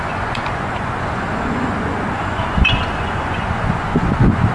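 Open-air wind noise with low gusts buffeting the microphone near the end, broken by two sharp cracks about a second and two and a half seconds in.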